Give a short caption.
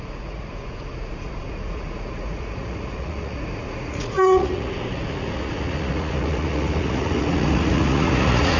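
A train approaching, growing steadily louder.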